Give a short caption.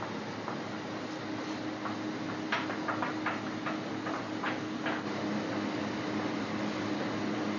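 Repeated light clacks and knocks of small wooden rolling pins on a worktable as dumpling wrappers are rolled out by hand, over a steady low hum.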